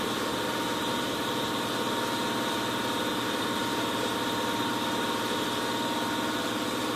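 Air compressor running steadily: a constant mechanical hum with a steady high whine.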